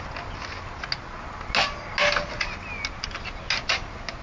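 Scattered sharp metallic clicks and clinks, six or so, from a wrench working the valve cover screws of a Mercedes M110 engine as they are tightened.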